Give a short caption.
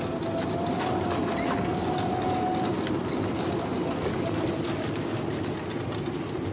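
Golf cart driving along a paved road.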